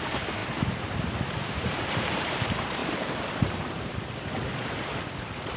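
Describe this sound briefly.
Small sea waves washing and splashing against the rocks at the foot of a seawall, in uneven surges, with wind rumbling on the microphone.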